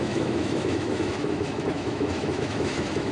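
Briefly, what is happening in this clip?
Amusement-park ride train running steadily along its elevated track, heard from on board, with a couple of brief knocks from the cars along the way.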